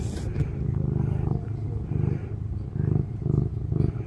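Domestic cat purring while being scratched under the chin, a sign of contentment: a low rumble that swells and fades about twice a second with its breathing.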